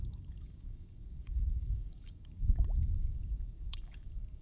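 Wind buffeting the microphone: a low, uneven rumble that swells about two and a half seconds in, with a few faint scattered ticks above it.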